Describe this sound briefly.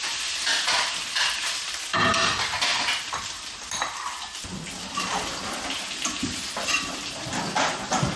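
Fresh spinach leaves sizzling in hot oil in a frying pan as they wilt. Sharp knocks and clatter come again and again as the leaves are stirred and the pan is handled.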